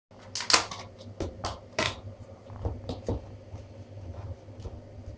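Plastic tubs and lids being handled: a quick run of sharp clicks and knocks, thinning out after about three seconds, over a steady low hum.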